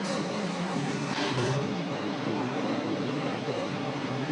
Myrtle Ave, Brooklyn, NY, USA - M Train, windy night
Sounds of wind inside the M train. Train announcements.
Leaving the train at Forest ave.
United States, 18 March 2022, 23:28